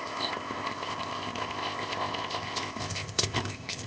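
Chicken-stock broth with orzo and meatballs simmering in a white enamelled pot while a metal spoon stirs it, with a sharp click of the spoon at the start and a few lighter clicks against the pot near the end.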